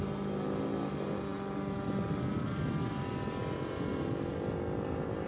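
Fly2K FPV model plane's electric motor and propeller whining in flight, its pitch drifting slowly up and down as the plane passes.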